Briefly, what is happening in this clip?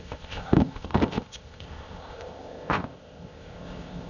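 Knocks and clatter of crabbing gear being handled in a boat.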